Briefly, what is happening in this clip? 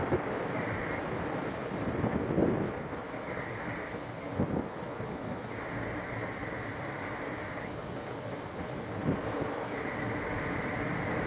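Storm wind buffeting a phone's microphone.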